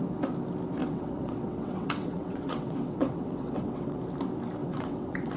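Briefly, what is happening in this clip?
A person chewing and biting crisp seasoned cucumber slices: faint, scattered crunches and clicks.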